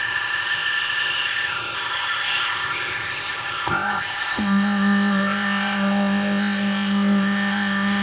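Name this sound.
gimbal motor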